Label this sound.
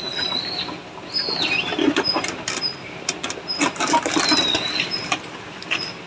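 bird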